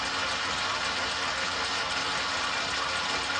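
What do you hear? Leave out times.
enMotion automatic paper towel dispenser's small electric motor running steadily, a continuous even hum.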